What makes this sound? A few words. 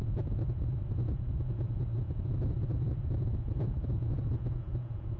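rumble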